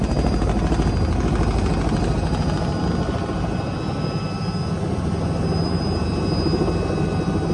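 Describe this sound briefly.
Robinson R66 Turbine helicopter heard from inside the cabin: its Rolls-Royce RR300 turboshaft engine whines steadily over the heavy beat of the rotors as it comes in to land.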